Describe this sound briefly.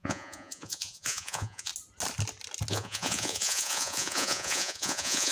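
Clear plastic shrink-wrap being torn and peeled off a Blu-ray case: crinkling and crackling.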